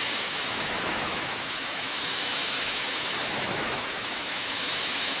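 Steady hiss of a CNC mill's air-mist coolant spray while an end mill faces off a copper part.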